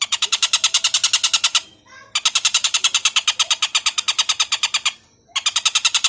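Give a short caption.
Oriental dollarbird giving its harsh, rasping chatter.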